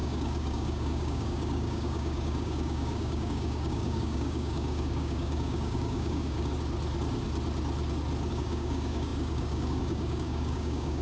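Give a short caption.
Twin-turbo engine of a Mercury Zephyr idling steadily in a freshly built engine's first heat cycle.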